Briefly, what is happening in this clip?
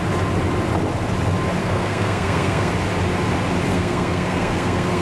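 JR East 201 series electric train running at speed, heard from inside the passenger car: a loud, steady running hum with a few steady tones and constant rail noise.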